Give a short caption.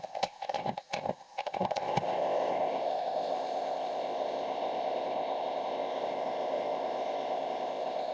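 Handheld propane torch flame hissing steadily as it thaws a frozen rebar cutter-bender.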